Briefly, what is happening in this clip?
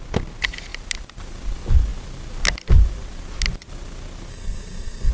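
Irregular dull thuds of hands and feet landing on a wooden floor and a bed as a girl does handstands and cartwheels, with a few sharp clicks and knocks in between.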